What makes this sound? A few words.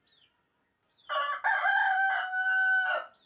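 rooster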